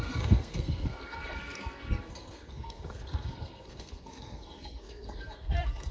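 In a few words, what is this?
livestock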